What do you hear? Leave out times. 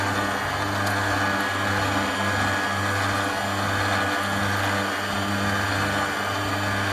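Proxxon DH 40 miniature thickness planer running steadily as a small board feeds through it: an even motor hum with a regular pulsing.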